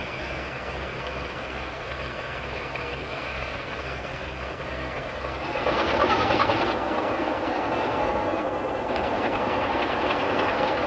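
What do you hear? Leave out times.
Diesel locomotive engine idling with a steady low throb.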